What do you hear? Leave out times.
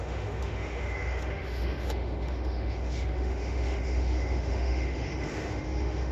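Outdoor ambience: birds chirp and call now and then over a steady low rumble.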